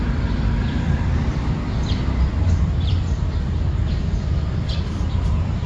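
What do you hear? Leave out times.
Outdoor ambience: a steady low rumble with short, high bird chirps scattered throughout.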